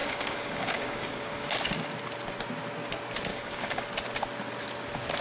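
Roofers tearing off old wooden shingles: irregular knocks, cracks and clatter of tools striking and prying wood, with louder strikes at the start, about two seconds in and near the end, over a faint steady hum.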